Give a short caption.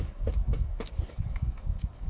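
Brush dabbing resin into a chopped-fiberglass patch on the boat's hull.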